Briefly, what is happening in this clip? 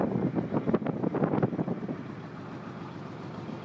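An engine running steadily at idle.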